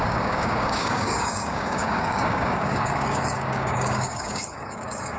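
House keys jangling and clicking as they are worked into a front-door lock, over a steady outdoor hiss; a low hum comes in about two and a half seconds in and lasts about a second and a half.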